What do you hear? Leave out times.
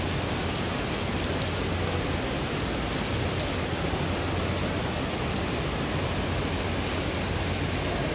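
Heavy tropical rain pouring steadily onto flooded paving and trees, in a dense, unbroken hiss. Gusts of wind buffet the microphone with a low rumble that comes and goes.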